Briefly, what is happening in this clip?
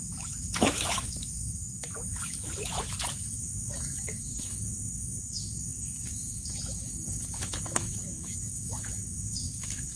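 Water lapping and sloshing around a small wooden canoe as a handline is worked over the side, with scattered light knocks. Insects buzz steadily in the background.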